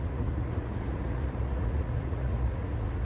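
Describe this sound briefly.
A car driving, heard from inside the cabin: steady engine and tyre noise on a wet road, mostly low rumble with a faint steady hum.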